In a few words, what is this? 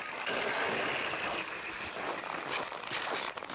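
footsteps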